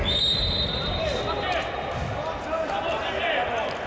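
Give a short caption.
Handball court sounds: a ball bouncing on the floor and players' faint shouts.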